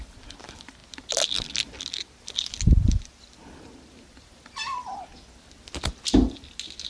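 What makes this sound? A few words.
kitten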